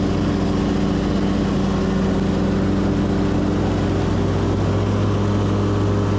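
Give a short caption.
Commercial walk-behind lawn mower's engine running loud and steady at a constant speed, heard close up.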